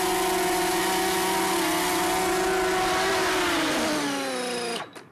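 DJI Mavic Mini drone's propellers whining steadily, then falling in pitch and cutting off about four and a half seconds in as the motors spin down and stop.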